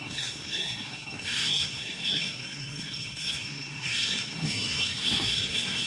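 Outdoor animal calls: clusters of short, high-pitched arching chirps repeating throughout, over a steady high-pitched drone.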